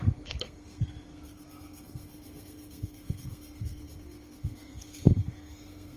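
Colored pencil strokes on paper as a coloring page is shaded, quiet, with a few light taps and knocks; the loudest knock comes about five seconds in.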